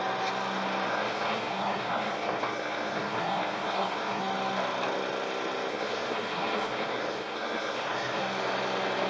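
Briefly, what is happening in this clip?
Volvo EC480E high-reach demolition excavator's diesel engine and hydraulics running steadily, with a steady whine.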